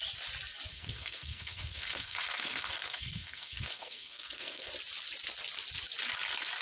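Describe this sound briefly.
Water from a garden hose pouring down onto a person bathing, splashing steadily on skin, cloth and the ground, with occasional low thumps.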